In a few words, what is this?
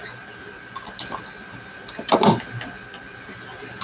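keyboard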